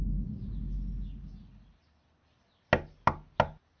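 A low rumble fades away, then three quick knocks on a door come about three seconds in.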